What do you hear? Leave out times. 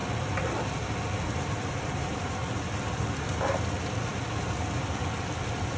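Sauce with shrimp and pasta sizzling steadily in a sauté pan on the stove.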